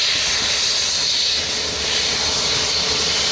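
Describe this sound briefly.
A Class 37 diesel locomotive (English Electric V12) running past at the rear of a railhead treatment train of tank wagons: a steady engine note under a strong even hiss.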